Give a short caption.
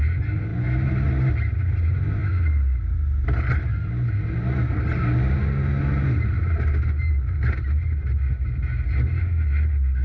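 Polaris RZR XP Turbo's turbocharged twin-cylinder engine at racing throttle, heard from inside the cab.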